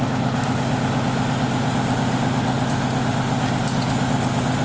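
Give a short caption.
Heavy diesel truck engines running steadily at constant revs, a deep even drone that does not change.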